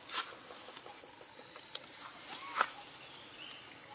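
Insects buzzing in a steady, high-pitched drone that grows louder a little before three seconds in, with a few short clicks.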